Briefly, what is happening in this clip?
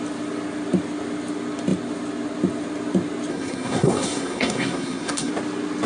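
Sheets of vellum and paper handled on a table.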